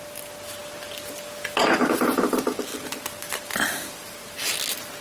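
Utility knife set down on a wooden workbench: a sharp clatter with a brief ringing about one and a half seconds in, then a few lighter knocks and a short rustle, over a faint steady hum.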